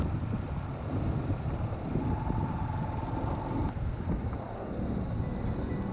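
Heavy wind rumbling on the microphone over the noise of a running vehicle, steady and loud, with a faint steady whine in the middle.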